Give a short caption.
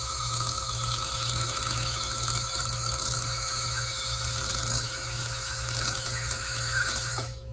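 Handheld electric aqueous-ozone sprayer running, its small pump whining steadily while water hisses into a glass beaker.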